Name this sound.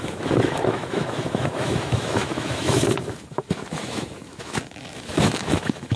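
handling noise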